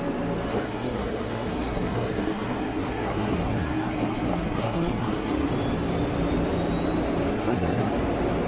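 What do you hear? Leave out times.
Seoul Metro Line 3 3000-series electric train with GEC chopper control, heard on board while accelerating: several whining tones rise steadily in pitch over a loud rumble of running noise that grows louder as the train picks up speed.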